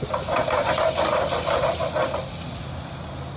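Hot dogs sizzling and crackling in a frying pan while being turned with metal tongs, with a couple of sharp knocks at the start and the crackling dying down a little before two and a half seconds in.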